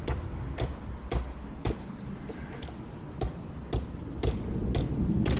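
Sharp knocks of a mallet striking the back of a pair of steel scissors to baton them into a piece of spruce: four blows about half a second apart, a short pause, then about five more. The blades are not splitting the wood.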